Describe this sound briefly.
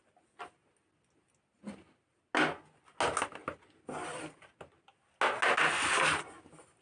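Kitchen knife cutting a whole scaly fish into steaks on a wooden chopping block: scattered knocks and taps of the blade on the wood.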